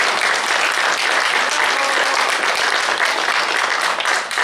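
Audience applauding, a dense clapping that grows a little sparser near the end, with single claps standing out more.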